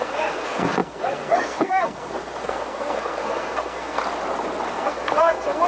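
Wind on the microphone and water washing around a small aluminium boat, with no motor running. A few short rising-and-falling calls are heard about half a second in, around one and a half seconds in, and again near the end.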